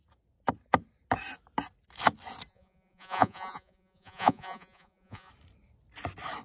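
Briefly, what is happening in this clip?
Kitchen knife chopping green peppers on a wooden cutting board.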